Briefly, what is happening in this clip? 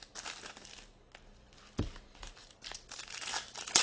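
Foil wrapper of a 2017-18 Upper Deck hockey card pack being torn open and crinkled by hand, in repeated bursts of rustling.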